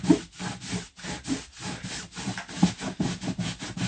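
A cloth rubbed hard back and forth over the satin-finished top of a Taylor GS Mini Koa acoustic guitar: rapid scrubbing, about two or three strokes a second, working grime and sweat build-up off the finish with Taylor Satin Guitar Cleaner.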